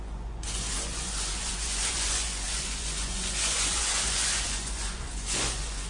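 Rustling and crinkling of a thin plastic piping bag being pulled from its pack and handled. It starts about half a second in, with a couple of sharper crackles past the middle.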